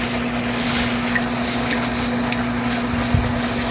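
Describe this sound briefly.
A steady mechanical hum holding one constant low tone over a soft hiss.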